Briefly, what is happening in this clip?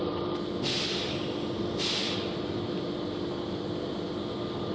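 CNC vertical machining centre cutting a part held in its fourth-axis rotary chuck under flowing coolant: a steady mechanical hum with a constant higher whine.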